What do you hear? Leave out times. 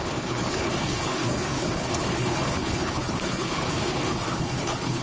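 Shrimp and asparagus sizzling on a hot grill, a steady frying hiss, with a few sharp clicks of metal tongs.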